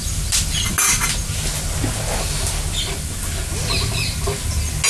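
Steel ladle clanking against a metal cooking pan on a gas stove as the mutton is stirred: a few sharp metallic knocks, the loudest about half a second in, and another near the end that rings briefly.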